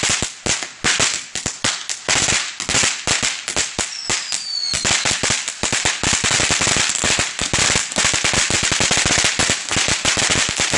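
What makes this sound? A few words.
firework fountain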